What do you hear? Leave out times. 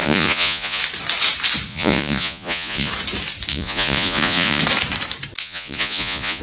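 Rapid, irregular tapping and clicking from kittens playing on a hard floor.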